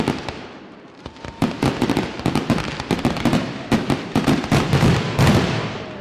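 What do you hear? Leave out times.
Aerial firework shells bursting in a rapid, almost continuous barrage of bangs and crackle.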